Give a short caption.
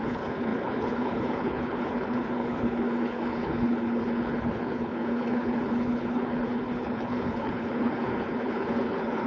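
Segway Ninebot Max G2 electric scooter riding at a steady speed: its hub motor gives a steady hum over the rushing noise of its tyres on coarse asphalt.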